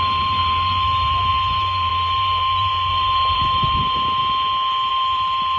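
Emergency alert tone from a Midland emergency weather radio's speaker: one long, steady, high single-pitch beep over a low hum, cutting off suddenly at the end. It is the attention signal that opens a National Weather Service warning broadcast.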